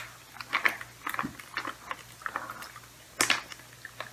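A husky chewing a soft dog chew treat: faint, irregular wet clicks and crunches of the jaws, with one louder crunch about three and a half seconds in.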